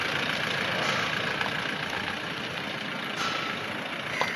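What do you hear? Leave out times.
Water-well rotary boring rig running: steady engine and machinery noise.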